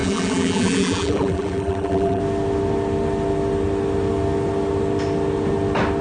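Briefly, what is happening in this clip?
Workshop machinery running with a steady, loud hum of several fixed pitches.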